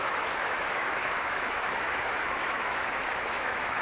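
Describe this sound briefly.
Audience applauding steadily.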